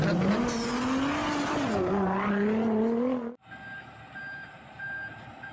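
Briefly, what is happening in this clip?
Sports car engine revving, its pitch rising and falling, with sharp exhaust crackles.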